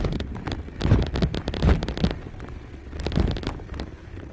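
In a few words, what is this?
bicycle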